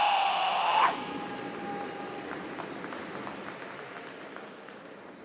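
A female karateka's kiai during a kata: one loud, high shout of just over a second, falling slightly in pitch, cut off sharply and echoing on in a large hall for a few seconds.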